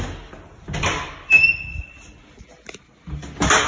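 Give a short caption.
Closet doors being opened and shut: a run of knocks and bangs.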